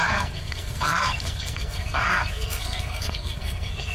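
Three short animal calls about a second apart, each with a wavering, shaky pitch.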